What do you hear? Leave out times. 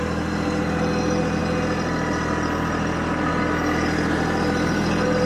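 TYM T264 compact tractor's diesel engine running steadily at a slow, even pace while it pulls a tow-behind fertilizer spreader across tilled ground.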